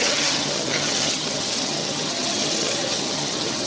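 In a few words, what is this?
griddle sizzle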